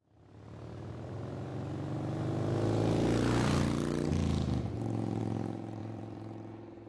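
Motorcycle engine passing by: it swells louder and climbs to a peak about three seconds in, drops in pitch just after and fades away.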